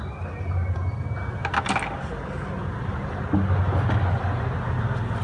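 Small clicks and taps of a metal pry tool working around the edge of an Oppo F15 smartphone's frame, with a quick cluster of sharper clicks about two seconds in. A steady low hum runs underneath.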